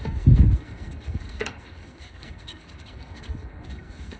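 Brake caliper bolt being unscrewed by hand, with faint small metallic ticks and rubbing. A single dull low thump comes about half a second in.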